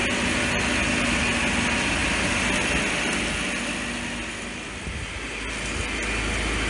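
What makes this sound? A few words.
vine trimmer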